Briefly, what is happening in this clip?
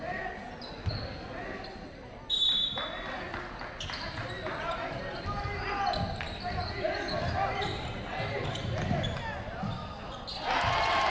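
Basketball game sounds in a gym: the ball bouncing on the hardwood court and sneakers squeaking, under spectators' chatter that echoes in the hall.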